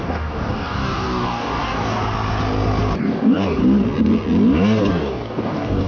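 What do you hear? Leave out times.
Dirt bike engine revving up and down over and over as the rider works the throttle to climb over rocks, its pitch swooping low and back up in several swells.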